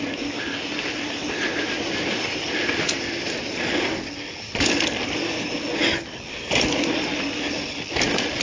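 Mountain bike rolling fast down a dirt trail: steady tyre noise on the dirt with rattling, and several sharp knocks from bumps in the second half.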